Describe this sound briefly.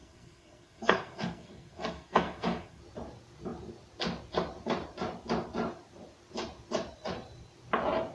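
Kitchen knife shredding cabbage on a plastic cutting board.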